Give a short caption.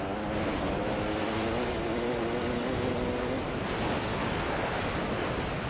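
Dirt bike engine running under way over a rough trail, with heavy wind rush on the bike-mounted camera's microphone.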